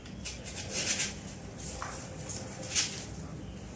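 Artificial flower and leaf stems rustling and crackling as hands handle them and set them into floral foam, with a few short sharp taps among the irregular handling sounds.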